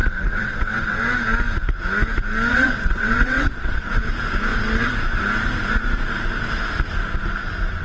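Polaris Indy 600 snowmobile's 600cc two-stroke twin running under way. The engine pitch repeatedly climbs and eases as the throttle is worked through the first few seconds, then holds steadier.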